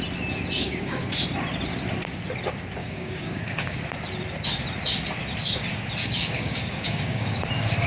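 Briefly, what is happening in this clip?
Small birds chirping faintly and often, with a handful of sharp clicks scattered through.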